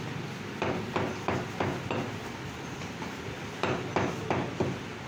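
Meat cleaver chopping mutton on a round wooden log chopping block. Sharp chops come in two quick runs of about three a second, with a short pause between them.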